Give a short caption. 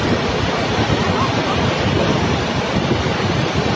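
Muddy flash-flooded river rushing past in a loud, steady noise of churning floodwater.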